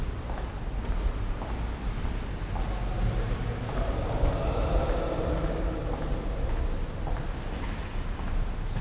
Gang durch das Treppenhaus, durch den Hauptgang Erdgeschoss bis zum Ausgang Eiskellerstrasse
soundmap nrw: social ambiences/ listen to the people - in & outdoor nearfield recordings
eiskellerstrasse, kunstakademie